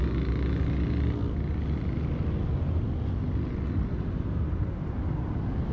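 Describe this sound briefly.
Steady wind rumble on the microphone of a camera riding on a moving bicycle, mixed with the engines of city traffic.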